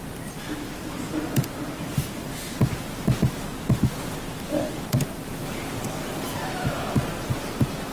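Scattered sharp taps and clicks from a laptop's keys and touchpad being worked, with a bunch of louder ones in the middle and fainter ones after.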